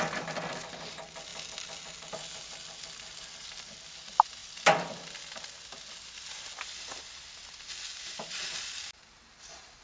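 Marinated lamb kebabs sizzling on flat metal skewers over a charcoal grill, loudest at the start and settling to a steady sizzle. Two sharp clicks come about half a second apart near the middle, and the sound drops off abruptly near the end.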